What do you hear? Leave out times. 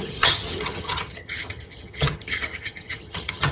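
Seat belt retractor clicking as the webbing is fed back onto its spring-loaded spool: light, irregular clicks and ticks.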